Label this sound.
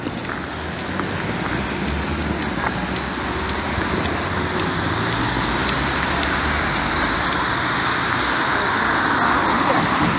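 traffic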